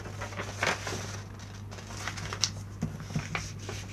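A square sheet of paper rustling and crinkling faintly as it is folded along its diagonal and the crease pressed flat by hand, with a few small scattered ticks of paper.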